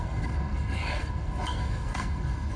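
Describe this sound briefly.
Light metallic clicks and knocks as an Endless MONO6 racing brake caliper is handled and shifted in a stainless steel tray.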